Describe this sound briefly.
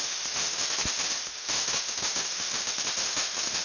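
Ground fountain firework spraying sparks: a loud, continuous crackling hiss made of many rapid small pops.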